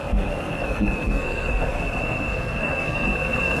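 Dual-motor Boosted electric skateboard under load while climbing a steep hill: a steady high motor whine over the low rumble of its wheels on the asphalt.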